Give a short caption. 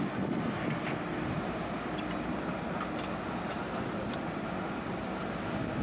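JCB 3DX backhoe loader's diesel engine running steadily under hydraulic load while the backhoe digs, swelling louder a few times as the bucket works through the soil.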